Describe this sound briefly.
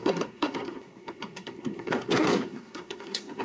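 Plastic housing of a dehumidifier being handled and opened up: a string of knocks, clicks and scrapes.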